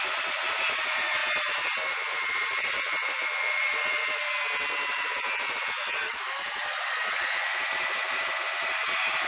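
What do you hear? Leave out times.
Electric angle grinder grinding into a steel BMX frame: a loud, steady high whine over a harsh grinding hiss.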